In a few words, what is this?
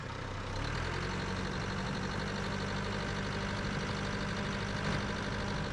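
snow groomer engine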